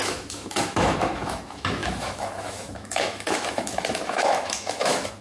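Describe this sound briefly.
Toy packaging being opened by hand: irregular crackling, crinkling and clicking of plastic and cardboard, with a few sharper snaps.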